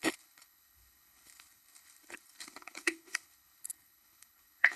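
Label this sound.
plastic container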